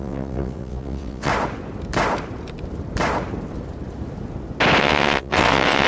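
Blank gunfire in a staged battle: three single rifle shots about a second apart, then two loud bursts of automatic fire near the end.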